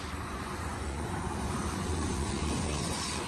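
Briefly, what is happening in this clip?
BNSF freight train's diesel locomotives approach and pass close by.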